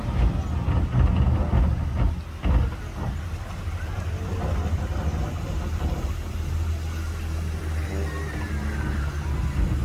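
Small ride boat's motor running steadily with a low hum, heard from on board, with a few knocks in the first three seconds.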